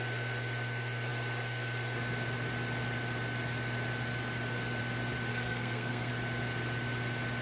Sound effects > Other mechanisms, engines, machines
COMAv-Samsung Galaxy Smartphone, CU Projector, Slide, Fan Nicholas Judy TDC
A slide projector fan.